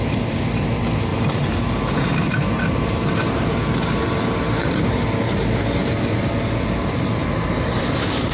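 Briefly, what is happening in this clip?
Husqvarna Automower robotic lawn mower running as it cuts grass, a faint steady motor whine over a noisy background. Insects chirp steadily behind it.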